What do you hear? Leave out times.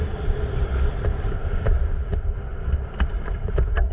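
Mountain bike descending a rough dirt trail: tyres rumbling over gravel and loose stones, with frequent sharp rattles and knocks from the bike over bumps, and wind on the microphone.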